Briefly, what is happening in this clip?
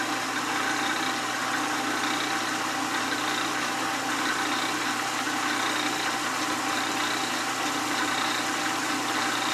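Vintage Craftsman 150-series drill press running steadily with a handmade slow-speed pulley (multi-speed attachment) fitted: an even motor hum with the whir of the belts and aluminium step pulleys.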